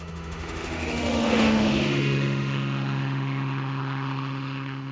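Drone of an aircraft passing over, swelling to its loudest about one and a half seconds in, then slowly fading.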